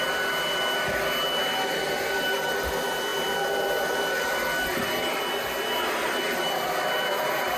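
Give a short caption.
TROUVER Power 11 cordless stick vacuum running, with the steady whine of its high-speed brushless motor over the rush of sucked air.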